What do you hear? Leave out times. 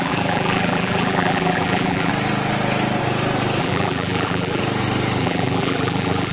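The 12-horsepower Briggs & Stratton I/C single-cylinder engine of a 1987 Simplicity SunRunner lawn tractor runs steadily while the tractor is driven.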